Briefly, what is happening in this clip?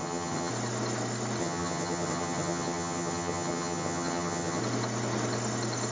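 12-inch Atlas metal lathe running with a steady hum while it turns a brass flywheel on an aluminum arbor.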